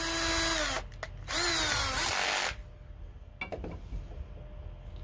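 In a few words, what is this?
drill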